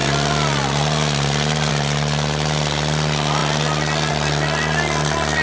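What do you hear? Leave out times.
Tractor engine running hard and steady under load as it drags a disc harrow (tavi) through the dirt. A voice carries loudly over it for the first two-thirds.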